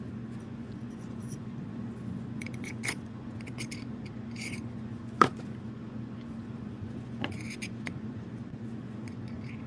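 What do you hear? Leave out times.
Small metal parts of an Atlas lathe's cross-slide clicking and scraping as they are handled and fitted together by hand.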